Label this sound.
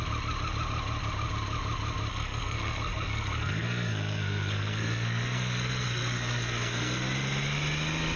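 motorcycle engine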